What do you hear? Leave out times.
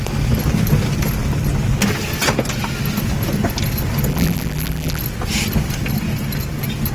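Car driving over a rough dirt track, heard from inside the cabin: a steady low rumble of engine and tyres, with scattered clicks and knocks as the car jolts over the bumps.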